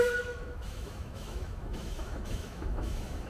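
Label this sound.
steam locomotive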